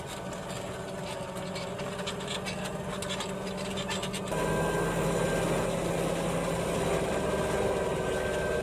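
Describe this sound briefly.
Fendt 724 Vario tractor's six-cylinder diesel engine running steadily under load while pulling a four-furrow reversible plough. Its engine note shifts in pitch and level a few times.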